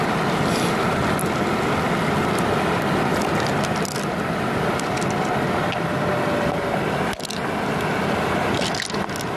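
Wet squishing and scattered clicks of fingers pressing and pulling the flesh of a freshwater pearl mussel, over a steady rushing noise.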